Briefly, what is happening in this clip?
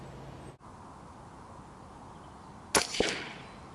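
Moderated Browning T-Bolt .22 LR rifle firing a subsonic round.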